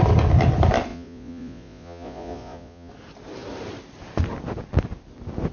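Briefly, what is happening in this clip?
Kitten playing at a green plastic circle-track cat toy.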